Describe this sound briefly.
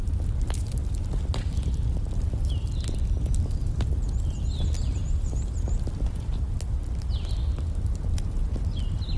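Crackling fire: a steady low rumble with scattered sharp pops, three of them louder than the rest.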